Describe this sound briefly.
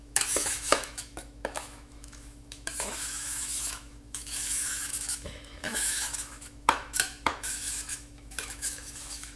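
Two metal spatulas scraping and tapping on the surface of a cold pan as they chop and spread a freezing ice cream mix, in repeated scraping strokes broken by sharp clicks.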